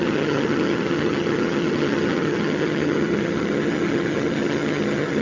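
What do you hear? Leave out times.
JCB 3DX backhoe loader's diesel engine running steadily under load while the backhoe arm digs, a constant drone with a steady low hum. Scattered sharp knocks and cracks from the bucket working through soil, stones and wood sound several times over it.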